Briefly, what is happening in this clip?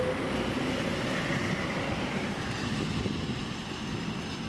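Historic MAN diesel railbus passing close by on the track: its engine is heard first.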